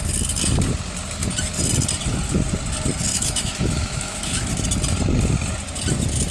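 Bicycle ridden over a rough, freshly graded dirt track, with irregular bumps and rattles as the wheels hit the loose ground, and wind buffeting the microphone.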